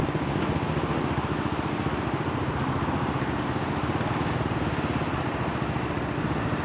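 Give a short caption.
Steady traffic at a wet road junction: engine hum and tyre hiss.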